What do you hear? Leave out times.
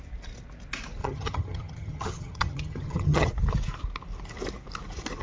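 A woven plastic sack crinkling and rustling as a caught catfish is handled inside it, with scattered scrapes and clicks.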